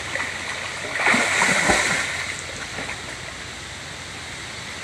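Water splashing and sloshing from a person swimming through a river, in a burst strongest between about one and two seconds in, then easing to a faint steady rush of water.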